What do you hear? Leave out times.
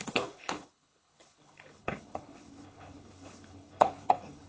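A metal spoon and sieve clinking and tapping against a glass jar and a plastic mixing bowl as baking powder is measured out.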